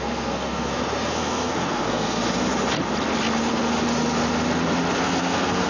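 Truck running as it tows a sled over snow, its engine and tyre noise growing steadily louder as it picks up speed. A single sharp click about two and a half seconds in.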